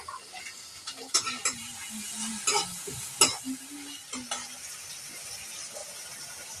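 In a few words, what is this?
pots and pans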